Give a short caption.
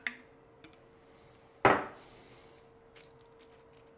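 Scattered clinks and knocks of a metal spoon, a glass salsa jar and a stainless steel measuring cup as salsa is measured out and dumped onto a dish of spinach.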